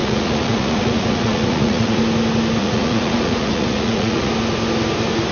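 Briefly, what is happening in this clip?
SKP PR 5000 VG industrial marquee washing machine running: a steady mechanical hum and rush with a constant drone.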